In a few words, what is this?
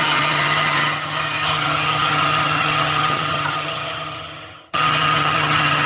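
power saw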